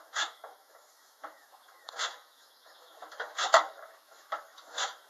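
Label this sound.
hand crank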